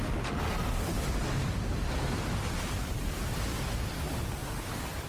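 Loud rushing, splashing water with a deep rumble beneath it, as a giant creature thrashes in a river. It dies down near the end.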